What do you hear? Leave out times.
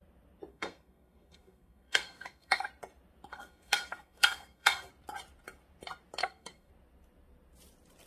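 Cucumber and apple salad being tossed by a hand in a plastic glove in a glass bowl. A run of sharp clinks comes first.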